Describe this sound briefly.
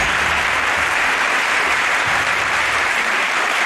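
Audience applauding steadily, one long, unbroken round of clapping.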